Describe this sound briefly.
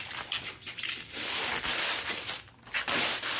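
Self-clinging bubble wrap being pulled apart and unwrapped from a gift, crinkling and crackling in several loud bursts with short pauses between them.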